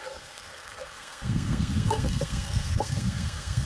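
Trout fillets sizzling faintly in oil in an electric skillet, with a metal spatula clicking against the pan a couple of times. A low rumble comes in about a third of the way through.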